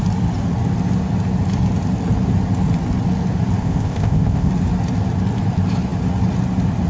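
Egg and bitter melon cooking in a pan over a gas burner turned up high: a steady sizzle and bubble over a low, even hum, with a few light scrapes of a spatula against the pan.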